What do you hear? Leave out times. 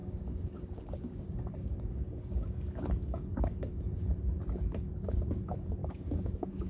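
Steady low hum and rumble of a boat's motor, with many irregular light clicks and taps over it.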